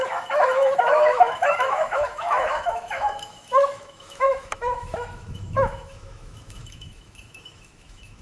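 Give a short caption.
A pack of beagles baying on a rabbit's trail, many voices overlapping.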